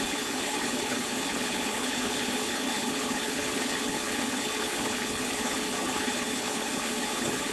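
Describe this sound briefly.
Milling machine spindle running steadily with a centre drill in the chuck, not cutting: an even machine hum with a faint whine.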